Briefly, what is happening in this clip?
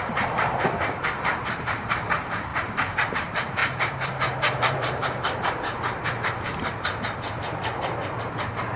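Steam locomotive pulling away.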